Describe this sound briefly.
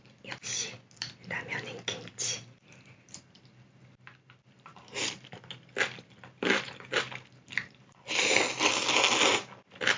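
Close-miked eating of spicy instant ramyeon and cabbage kimchi.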